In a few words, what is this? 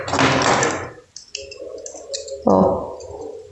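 craft knife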